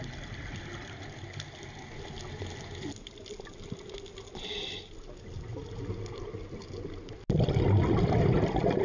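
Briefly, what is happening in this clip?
Scuba diver breathing through a regulator underwater.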